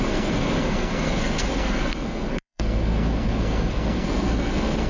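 Camper van running, heard from inside the cab: a steady low rumble of engine and road noise. The sound cuts out completely for a moment about two and a half seconds in.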